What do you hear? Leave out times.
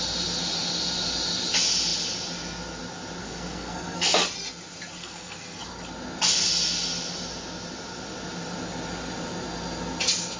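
Steady hum and rumble inside the restroom of an M7 commuter railcar.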